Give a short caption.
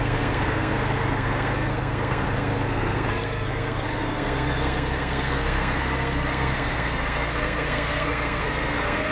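Volvo articulated dump truck's diesel engine running as the truck drives on a haul road: a steady low drone whose pitch shifts a few times, with tyre and road noise.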